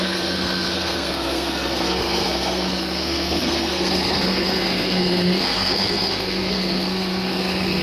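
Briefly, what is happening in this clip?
A crane truck's diesel engine running while a concrete fence panel is lifted.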